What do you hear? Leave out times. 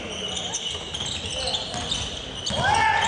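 Basketball game sounds on a gym's hardwood court: sneakers squeaking and the ball bouncing.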